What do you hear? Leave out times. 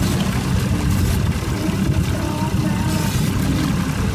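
Fishing boat's engine idling, a steady low rumble.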